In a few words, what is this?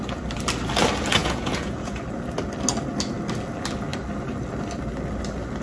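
plastic packaging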